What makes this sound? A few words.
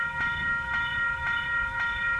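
crossing bell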